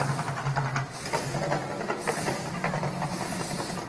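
The Mirage volcano show's gas flame jets hissing and rushing in repeated surges about a second long, over a low steady rumble.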